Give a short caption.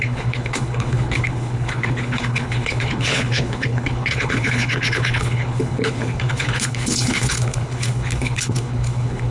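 A small hand tool scraping and rubbing quick, repeated strokes over a water-damaged phone's display assembly, working off the corrosion residue.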